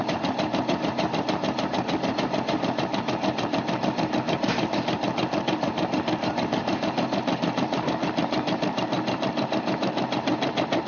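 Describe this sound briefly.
Brother SE425 embroidery machine stitching a design, its needle running in a rapid, steady, even rhythm of stitches while the hoop carries the fabric.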